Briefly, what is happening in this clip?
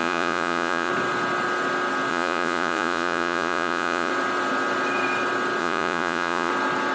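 Small milling machine's spindle running with a steady whine while a countersink chamfers the edge of a drilled hole in a steel part.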